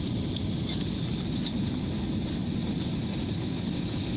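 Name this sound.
airplane cabin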